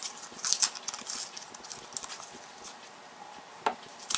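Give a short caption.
Plastic blister pack with a paper card backing crinkling, crackling and tearing as a small pack of erasers is pried open by hand, in clusters of sharp crackles with short pauses between.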